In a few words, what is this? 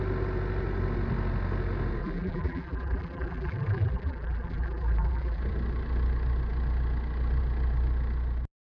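backhoe engine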